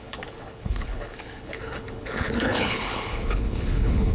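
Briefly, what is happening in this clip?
Scattered light clicks and taps as a stripped wire and a screwdriver are worked at the terminals of a metal AC disconnect box.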